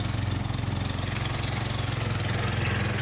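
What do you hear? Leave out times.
Engine of an Argo amphibious eight-wheel ATV running steadily as the machine drives through a shallow creek.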